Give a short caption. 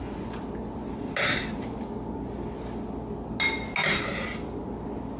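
Metal serving spoon clinking as stew is scooped from a stainless steel pot into a bowl: four sharp clinks.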